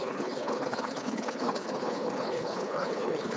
tondatei.de: lindau, hafen, abfahrt fähre
schiff, schiffshorn, leute